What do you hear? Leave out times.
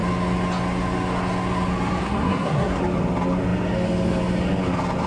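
Fishing boat's engine and deck machinery running, a steady drone with a low hum and a higher whine over it.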